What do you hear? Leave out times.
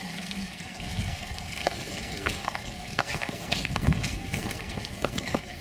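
Water splashing and trickling in a plastic bucket as panfish are handled in it, with scattered small knocks and clicks.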